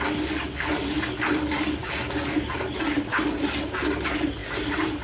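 A cow being hand-milked: streams of milk squirting into a steel bucket that is partly full of frothy milk, in a steady rhythm.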